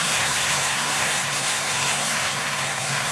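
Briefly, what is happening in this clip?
Several wire-cage lottery drums being spun by hand, numbered balls clattering and rattling inside against the metal wires in a dense, steady rattle.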